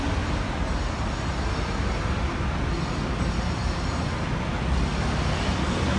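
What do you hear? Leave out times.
Road traffic: cars driving past close by, a steady engine and tyre noise.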